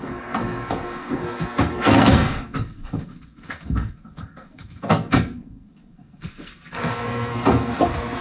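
Cordless drill running in two bursts of about two seconds each, several seconds apart, with knocks and clicks between them.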